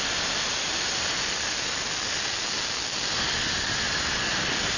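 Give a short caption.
Peppercorn A1 Pacific steam locomotive 60163 Tornado standing with steam hissing out around its front in one loud, unbroken hiss.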